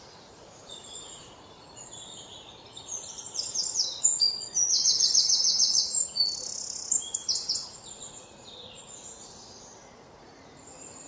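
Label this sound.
bird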